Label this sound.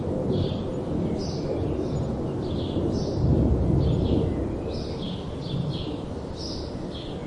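bird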